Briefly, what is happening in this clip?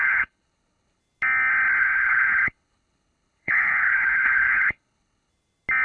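Emergency Alert System SAME header.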